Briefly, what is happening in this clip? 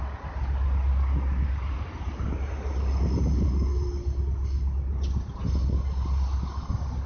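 Cars passing close by on a road with a steady low rumble of wind on the microphone, over the sound of a diesel freight train approaching in the distance.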